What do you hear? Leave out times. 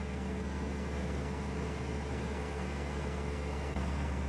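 Boat engine running steadily, heard from on board.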